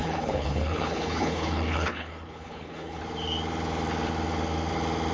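John Deere compact excavator's diesel engine running steadily while the machine is worked. About two seconds in there is a single sharp clack, after which the engine sound dips and gradually swells back.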